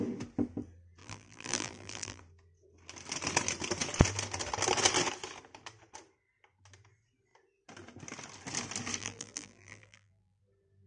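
Tissue paper wrapping in a cardboard shoebox crinkling and rustling as it is folded back from a pair of sneakers, in several bursts; the longest and loudest runs from about three to six seconds in.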